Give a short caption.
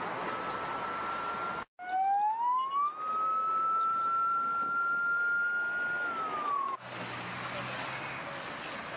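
A fire engine's siren wailing.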